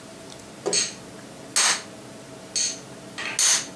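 Five sharp knocks, roughly one a second, the second, fourth and fifth louder than the rest: a screwdriver handle striking an open-end spanner seated in a Weihrauch HW80 air rifle's end cap. The blows tap the end cap round to align it with the chamber.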